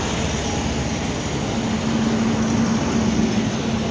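TVS XPulse 200 motorcycle on the move: a steady rush of wind and road noise over the microphone, with a steady engine drone that comes in about two seconds in.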